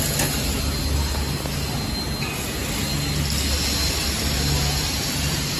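Soontrue flow-wrap packing machine running: a steady mechanical hum with a low drone that swells and fades about once a second. There is a single sharp click about half a second in.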